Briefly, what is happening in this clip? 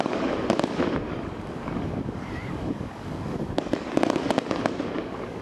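Fireworks crackling.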